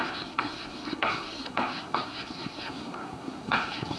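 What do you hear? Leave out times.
Chalk writing on a blackboard: irregular sharp taps as the chalk strikes the board, with faint scratching between strokes.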